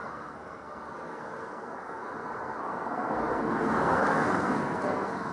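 Preserved steam locomotive and train working past, a noisy mechanical sound that grows louder to a peak about four seconds in and then eases slightly.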